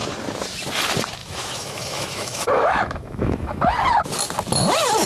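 Tent window zippers being pulled shut: nylon fabric rustling, then three quick zipper strokes about a second apart, each a rasp that rises and falls in pitch.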